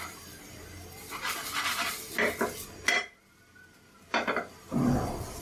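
A spatula knocking and scraping against a non-stick frying pan as a spinach pancake is turned: a few sharp clinks, the loudest just after three seconds, then a short dead gap, another clink and a duller thump near the end.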